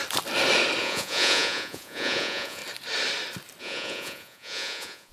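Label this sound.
breathing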